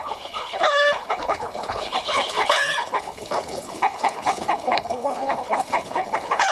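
A flock of free-range chickens clucking busily and continuously, with three short, louder calls cutting through: about half a second in, about two and a half seconds in, and near the end.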